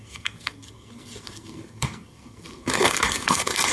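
Clear plastic air-cushion packing crinkling densely as a hand rummages through it, starting about three seconds in. Before that it is quiet, with a few light clicks.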